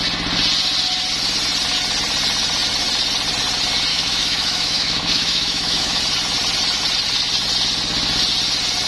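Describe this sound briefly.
Stationary diesel engine running steadily, driving a circular table-saw blade that rips through a coconut-wood board with a loud high hiss.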